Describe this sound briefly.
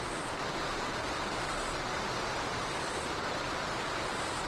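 Mountain stream running over rocks: a steady rush and babble of water.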